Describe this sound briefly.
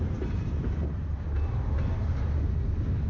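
A freight train of covered steel-coil cars rolling past close by.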